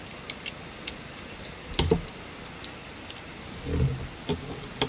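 Light metallic clicks and ticks of an AR-15 bolt carrier group being handled as a new firing pin is fitted into it, with a louder clatter about one and a half seconds in and a duller knock about three and a half seconds in.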